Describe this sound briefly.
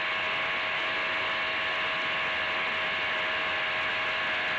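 Zündapp M50 Bergsteiger moped's 50 cc two-stroke single-cylinder engine running steadily under way, loud and at a near-constant pitch.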